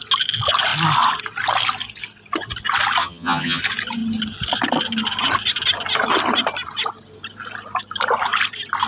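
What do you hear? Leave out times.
Shallow water splashing and dripping in irregular bursts, as bare feet wade and hands scoop up water and shake it off.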